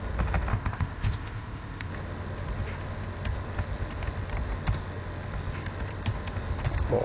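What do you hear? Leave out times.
Typing on a computer keyboard.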